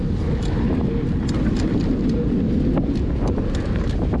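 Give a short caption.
Mountain bike riding fast down a dirt trail: tyres rolling over dirt and rock under heavy wind buffeting the microphone, with many sharp clicks and rattles from the bike.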